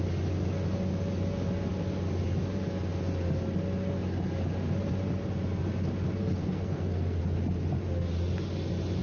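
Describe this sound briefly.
Komatsu PC210 excavator's diesel engine running at a steady drone, heard from inside the cab as the machine travels through floodwater on a flooded road.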